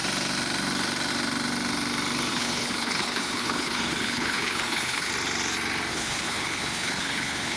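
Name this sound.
reaper binder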